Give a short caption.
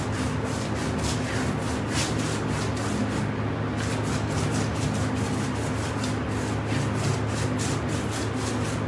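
A paintbrush scrubbing brown paint onto a cabinet side that is covered in glued, crumpled paper towel, in long runs of quick back-and-forth strokes.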